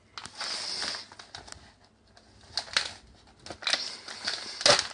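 Handling noises: a stretch of rustling and crinkling, a few sharp clicks about three seconds in, then more rustling with clicks and light knocks near the end.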